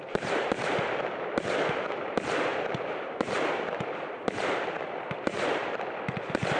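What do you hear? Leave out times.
'Yess!' consumer fireworks cake from Engelsrud Fyrverkeri firing shot after shot.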